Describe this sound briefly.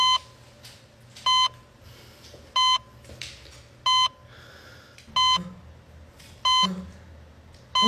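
Hospital heart-monitor beep.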